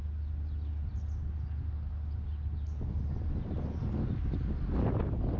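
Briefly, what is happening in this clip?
Wind buffeting the microphone.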